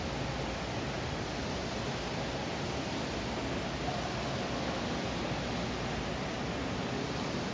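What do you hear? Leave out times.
Steady room ambience of a large hotel atrium: an even, unbroken rushing hiss.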